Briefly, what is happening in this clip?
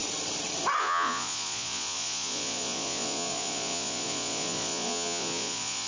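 Canister vacuum cleaner running steadily while a small dog barks at its floor nozzle, about nine short barks spread unevenly over the first two-thirds, with the vacuum's steady noise underneath throughout.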